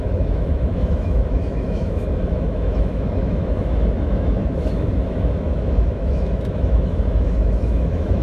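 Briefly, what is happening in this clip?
Freight train of enclosed autorack cars rolling past on the rails: a steady low rumble of wheels on track that holds at an even level.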